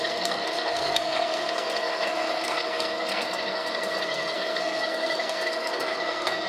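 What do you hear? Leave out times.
Wheeler-Rex 6590 pipe threading machine, a gear-driven machine, running steadily: an even whine of several fixed tones with fine, fast clicking.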